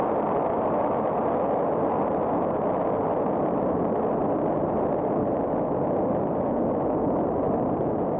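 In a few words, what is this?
rocket engine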